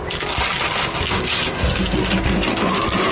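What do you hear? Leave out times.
Knife cutting through the crisp Japanese-breadcrumb crust of a deep-fried sandwich, giving a quick run of crunchy crackles.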